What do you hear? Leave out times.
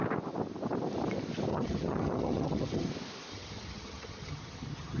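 Gusty wind buffeting the microphone.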